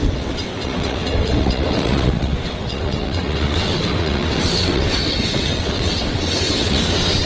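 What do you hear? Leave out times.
A freight train's cars rolling past, steel wheels rumbling and clicking over the rails, with high-pitched wheel squeal that comes and goes.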